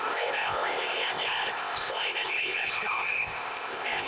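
Ice hockey game sound: voices over arena noise with a few sharp knocks, then a referee's whistle blown as one steady high tone lasting about a second and a half near the end.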